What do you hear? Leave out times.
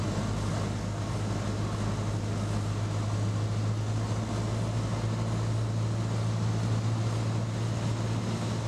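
Light aircraft's piston engine and propeller droning steadily inside the cabin.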